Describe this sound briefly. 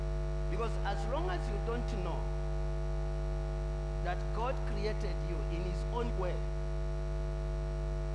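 Steady electrical mains hum from the recording or sound system, a constant low buzz made of many steady tones. Faint voices come and go underneath it.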